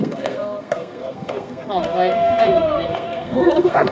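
Baseball spectators talking and calling out, with one long drawn-out shout around the middle. A single sharp crack comes about half a second in, as the pitch reaches home plate.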